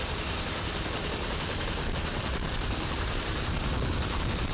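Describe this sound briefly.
Diesel engine of a dump truck idling close by: a steady rumble over street traffic noise.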